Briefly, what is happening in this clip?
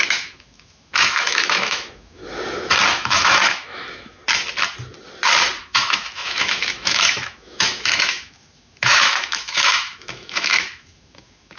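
Loose metal screws, bolts and washers clinking and rattling in a plastic tray as hands rummage through them.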